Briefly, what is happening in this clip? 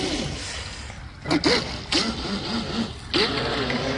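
Electric brushless motor of a Pro Boat Sonic Wake RC speedboat whining.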